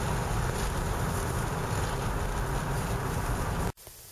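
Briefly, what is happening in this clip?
Steady road noise inside a moving car, a dense low rumble without words.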